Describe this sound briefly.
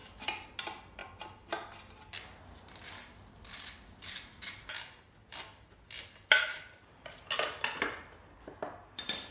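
Hand tools on steel while the power steering pump is unbolted from a Saab 900 engine.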